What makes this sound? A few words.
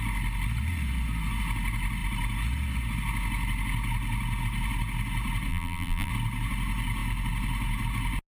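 machine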